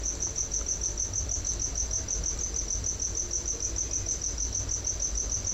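A cricket chirping steadily: a faint, high-pitched trill pulsing evenly about six times a second.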